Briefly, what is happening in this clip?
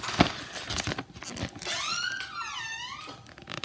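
Paper instruction sheet rustling and crackling as it is handled and turned.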